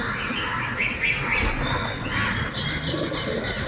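Small birds chirping: a run of high, thin, evenly repeated notes at the start and again about two and a half seconds in, with a few lower chirps between.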